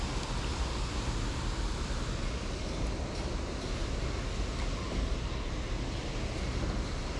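Steady rushing noise over a deep, even low rumble, with no distinct events.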